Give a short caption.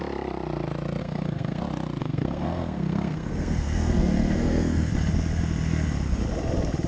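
Enduro dirt bike engines revving up and down again and again.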